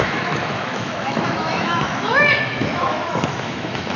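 Futsal ball being kicked and bounced on a hardwood gym floor amid players' footfalls, with a short rising sneaker squeak about two and a half seconds in. Spectators' and players' voices echo in the gym throughout.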